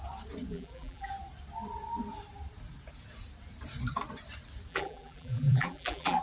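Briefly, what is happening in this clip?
A dachshund shifting about in a wire crate: scattered light clicks and small rattles of its claws on the wire-grid floor.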